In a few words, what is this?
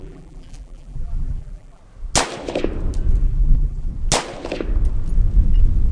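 rifle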